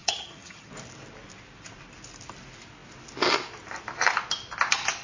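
Light metallic clinks and rattles as the compression tester's fitting and hose are handled on the engine's cylinder head: one click just after the start, then a quick cluster of clinks from about three to four and a half seconds in.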